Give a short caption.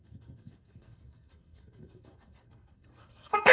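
Nova Scotia duck tolling retriever vocalizing.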